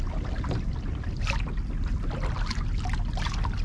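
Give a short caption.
Water lapping and splashing in small irregular slaps against a fishing kayak's hull, over a steady low rumble.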